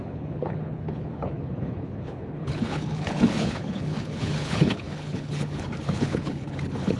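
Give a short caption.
Rummaging through a steel dumpster: cardboard boxes and plastic bags rustling and crinkling.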